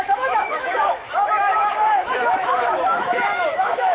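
Several voices shouting and calling over one another during open play in a rugby match, with a few sharp knocks among them.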